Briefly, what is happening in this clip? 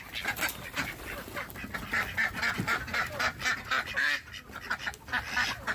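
A backyard poultry flock just let out of its coop, calling and clucking busily.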